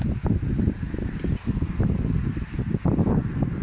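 Wind buffeting a phone microphone: an uneven low rumble that keeps rising and falling.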